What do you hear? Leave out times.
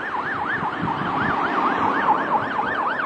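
Emergency vehicle siren.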